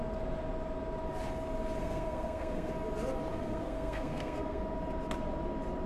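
Steady machine hum with a constant two-note whine from a powered-on CNC turning lathe. A few faint clicks come about four and five seconds in.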